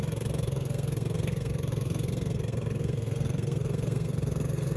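Engine of a motorized outrigger boat (bangka) running steadily under way, a loud, even drone. It cuts off suddenly near the end.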